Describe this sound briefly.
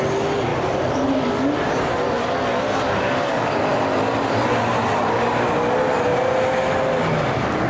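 Several speedway super saloon race cars running their V8 engines on track, their overlapping engine notes continuously rising and falling as they rev on and off the throttle.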